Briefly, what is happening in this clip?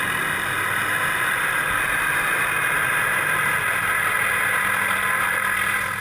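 Helicopter running overhead with a spacer cart slung beneath it on a long line.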